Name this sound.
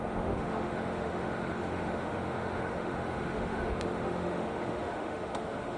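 river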